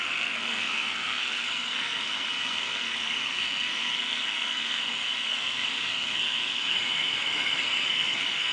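Food processor motor running at speed, chopping raw boneless chicken with onion, herbs and spices into a fine kebab paste. A steady, loud whir with a high whine, which gets slightly louder about three-quarters of the way through.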